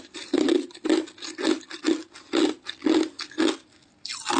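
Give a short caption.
Hard clear ice being crunched between the teeth.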